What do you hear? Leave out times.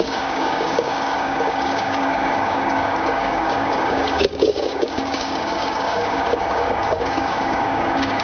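Twin-shaft shredder running with a steady motor hum while its steel cutter discs crunch through pineapple scraps and a small plastic bottle.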